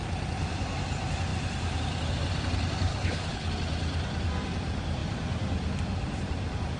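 Police escort motorcycle and slow procession vehicles driving past, their engines running with a steady low hum.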